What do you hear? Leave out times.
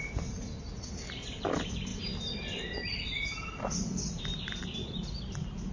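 Several songbirds singing and chirping at once, short overlapping phrases and trills, with a few scattered sharp clicks.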